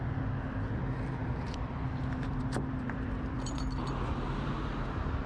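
Steady road-vehicle rumble with an engine hum that cuts off about four seconds in. A few light metallic clinks come as a heavy iron find is handled at the bridge railing.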